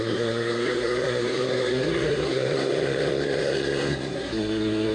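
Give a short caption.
Honda Astrea Grand's small single-cylinder four-stroke engine, breathing through a still-stock Supra X 125 FI exhaust, heard from the rider's seat while accelerating.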